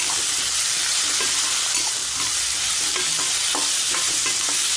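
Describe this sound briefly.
Sliced bell peppers and onions sizzling in hot oil in a stainless steel kadai, stirred with a steel spoon that scrapes and clicks against the pan.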